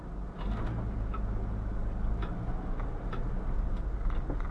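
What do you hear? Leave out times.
Car cabin noise.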